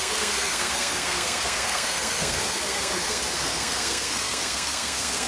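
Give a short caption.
Small ornamental rock waterfall splashing steadily, a continuous rush of falling water.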